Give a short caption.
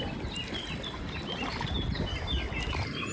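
Small songbirds chirping and twittering over a low background hum of the surroundings.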